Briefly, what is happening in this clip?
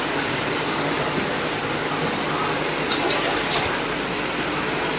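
Water running from a wall-mounted water purifier's tap into a steel tumbler, a steady stream of filling.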